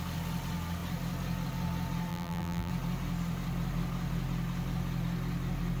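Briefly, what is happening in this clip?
Car's V8 engine idling steadily, a low even hum with no revving.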